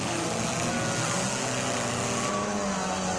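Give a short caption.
Several small demolition-derby cars' engines revving up and falling back over one another, with now and then a bang as cars hit each other.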